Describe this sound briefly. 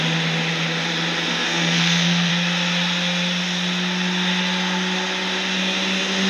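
General Electric GE90 engines of a Boeing 777 running during pushback: a steady jet whine and hiss.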